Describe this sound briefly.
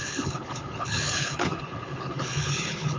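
A road vehicle's engine running steadily while driving through city streets, with a few sharp clicks and knocks scattered through it.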